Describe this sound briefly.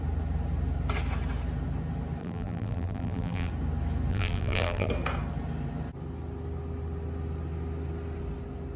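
A steady low machine hum with a few brief scrapes and rustles as a gloved hand arranges fruit on a plate on a steel counter.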